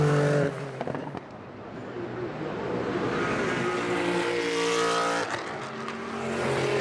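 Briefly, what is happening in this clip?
Sports racing cars passing one after another at racing speed, in about seven loud passes with quieter gaps between. The engine note steps up and down in pitch as the drivers shift gears.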